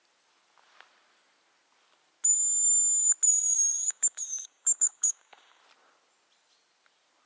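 Hazel grouse decoy whistle blown close by: a thin, very high whistle held for about two seconds with a few breaks, then three short high notes. Faint clicks and rustles of handling come with it.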